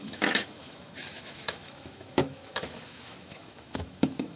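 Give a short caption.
Scissors snipping through crochet yarn to cut the working strand after finishing.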